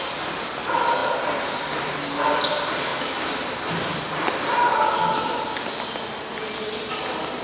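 A small bird chirping over and over, short high notes about two a second, with faint voices in between.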